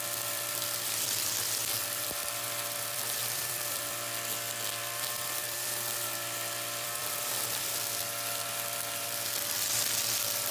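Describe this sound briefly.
Petrol string trimmer (brush cutter) running steadily, its nylon line whipping through tall, thick grass. Brief swells of hiss come as the head sweeps into the grass.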